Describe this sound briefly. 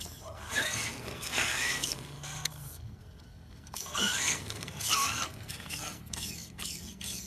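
Traxxas Summit RC truck's electric motor and geared drivetrain, running on a 4S battery, whining in a series of short throttle bursts, each rising and falling in pitch, as the truck crawls onto a steel ladder ramp.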